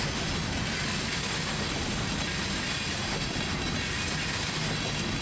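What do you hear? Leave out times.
Horn of CSX CW44AC diesel locomotive 459 sounding three blasts.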